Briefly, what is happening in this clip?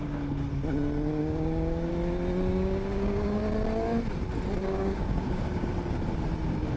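Suzuki GSX-S750 inline-four engine, heard from the rider's seat on the move. It runs steadily.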